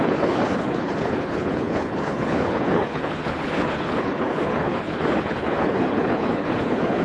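Racing kart's engine running at speed through the corners, mostly covered by wind rushing over an onboard camera microphone: a steady, dense rushing noise.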